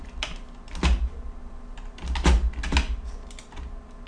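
A handful of separate clicks from a computer keyboard, irregularly spaced, over a faint low hum.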